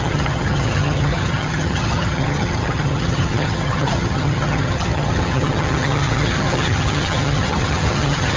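A car driving steadily, with road and tyre noise over a low engine rumble, and a single sharp click about four and a half seconds in.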